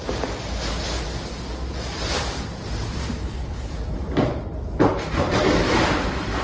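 Scuffling and scraping as a cat rolls on a hard floor, clutching and kicking a cucumber toy, louder in the second half.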